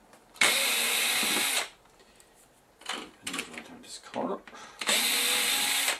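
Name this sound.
power drill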